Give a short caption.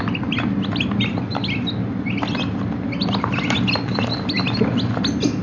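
A group of newly hatched domestic chicken chicks peeping continuously, many short high chirps overlapping one another, over a low steady hum.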